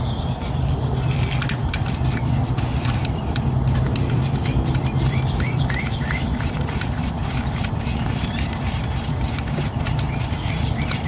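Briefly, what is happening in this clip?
Scattered clicks and knocks of a new ignition coil being pushed into its spark-plug well and its hold-down bolt turned with a socket ratchet.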